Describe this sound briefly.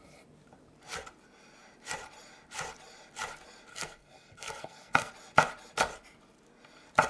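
Chef's knife cutting a red chilli on a wooden cutting board.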